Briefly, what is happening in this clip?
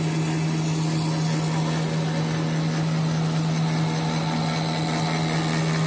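Plastic granule extrusion and pelletizing line running.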